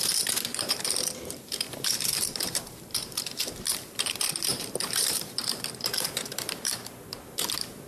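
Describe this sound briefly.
Clay poker chips clicking and clattering in a player's hands at the table: quiet, irregular clicks throughout.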